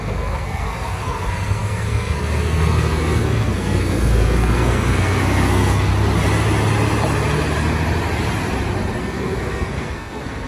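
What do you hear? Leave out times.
Articulated city bus passing close by, its engine running with a steady low hum over tyre noise.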